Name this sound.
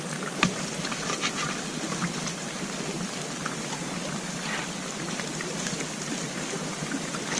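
knife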